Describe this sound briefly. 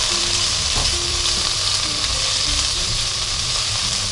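Chopped garlic and fresh bird's eye chillies sizzling in hot oil in a frying pan, stirred with a spatula.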